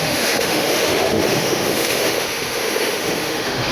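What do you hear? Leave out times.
Sea surf washing against the rocks, with wind on the microphone.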